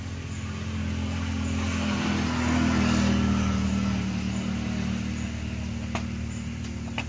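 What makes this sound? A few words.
engine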